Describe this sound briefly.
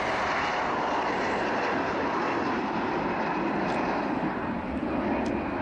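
Bombardier CRJ regional jet climbing out at takeoff thrust: a loud, steady rushing jet noise from its two rear-mounted turbofans.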